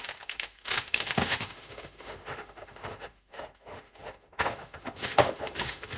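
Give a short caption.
Rustling and crinkling of a fabric shopping bag and plastic-wrapped groceries as they are lifted out and set down on a kitchen counter, coming in bursts with short pauses and a few light knocks.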